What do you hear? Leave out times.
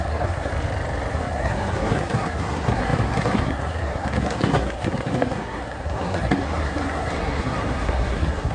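Motorcycle engine running steadily under way on a rough dirt track, with occasional short knocks as it rides over bumps.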